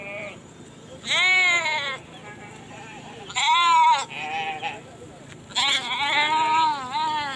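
Goats bleating: three loud bleats with a quavering pitch, the last one the longest at nearly two seconds.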